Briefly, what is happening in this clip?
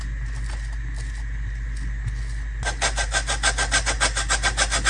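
Parmesan block rubbed on a stainless box grater.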